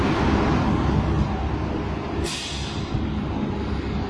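Steady background noise of a large gym hall, a low even rumble, with a short hiss a little past halfway.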